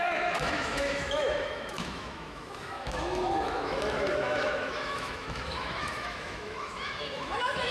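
A handball bouncing on a sports-hall floor several times, the dull impacts echoing in the large hall, under shouting and calling voices.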